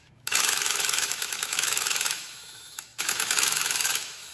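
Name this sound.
impact driver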